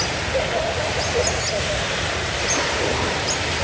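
Seaside ambience: a steady low rumble of wind and surf, with short, high bird chirps about once a second.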